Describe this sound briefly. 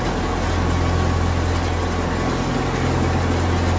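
Wheat threshing machine running.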